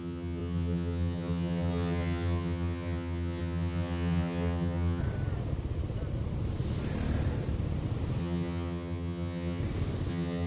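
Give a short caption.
Street traffic heard from a motorcycle waiting in a queue: motorcycle and car engines idling in a steady low rumble.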